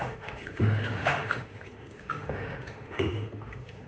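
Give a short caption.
Two people eating saucy Manchurian balls with forks: irregular light clicks of forks against plates, with soft chewing and wet mouth sounds. A faint steady hum runs underneath.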